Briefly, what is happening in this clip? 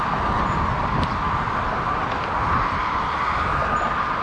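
Road traffic on the nearby bridge: a steady wash of car and tyre noise with a low rumble that swells and fades as vehicles pass, over a thin steady high tone.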